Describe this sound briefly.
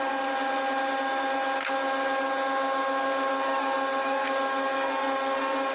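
A steady machine hum made of several even, unchanging tones, like a running motor, with two sharp clicks.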